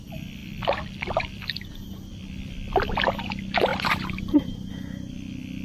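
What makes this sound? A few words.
fish splashing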